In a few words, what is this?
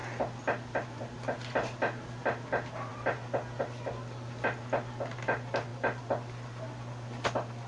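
computer clicks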